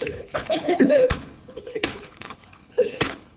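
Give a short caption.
Hands knocking and tapping on a wooden table and a snack bag.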